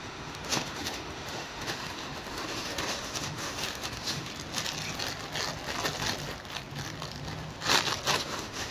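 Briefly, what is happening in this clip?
Clear plastic packaging bag crinkling and crackling as hands handle and open it, with irregular sharp crackles among the rustling.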